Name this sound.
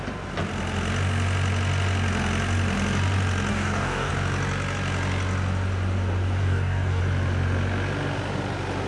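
excavator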